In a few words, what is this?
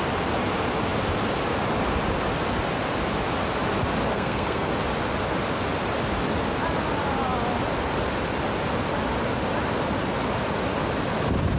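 waterfall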